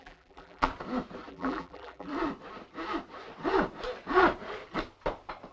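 Hand saw cutting through a wooden board in steady back-and-forth strokes, about three strokes every two seconds, with a few sharp knocks among them.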